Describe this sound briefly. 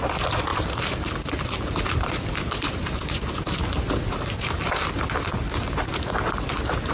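Guinea pigs crunching and chewing dry pellets from a bowl: many quick, quiet crunches in an irregular stream.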